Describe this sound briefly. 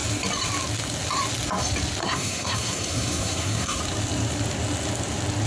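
Sliced onions sizzling in oil in a frying pan, nearly browned, as a flat metal spatula stirs them, scraping and clicking against the pan at irregular moments.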